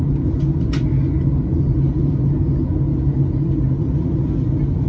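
Steady cabin rumble of a Boeing 737 MAX 8 in descent: the CFM LEAP-1B engines and the airflow over the fuselage, heard from a window seat inside the cabin, with a low steady hum. A faint click comes about a second in.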